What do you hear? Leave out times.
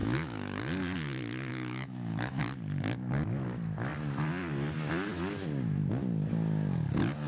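Suzuki RM-Z450 four-stroke motocross bike being ridden hard, its engine revving up and backing off again and again.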